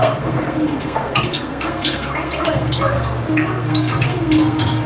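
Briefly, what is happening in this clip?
Irregular light ticks and drips, like water dripping, over a steady low hum.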